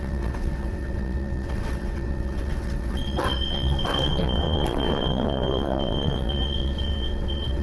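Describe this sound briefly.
Electric commuter train heard from inside the carriage: a steady rumble with a constant motor hum.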